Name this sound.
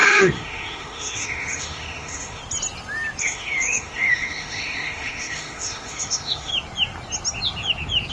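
cow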